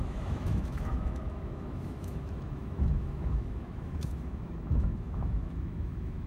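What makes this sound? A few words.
car interior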